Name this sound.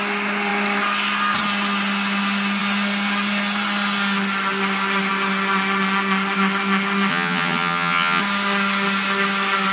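sander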